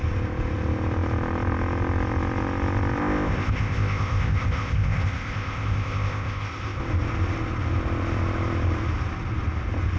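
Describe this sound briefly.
Motorbike engine running while riding, over a constant low wind rumble on the microphone.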